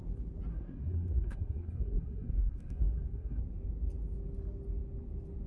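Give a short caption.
Inside an Airbus A320 cabin on the ground after landing.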